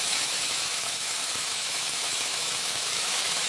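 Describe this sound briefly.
Wet bathua leaves steaming and sizzling in a hot steel kadhai.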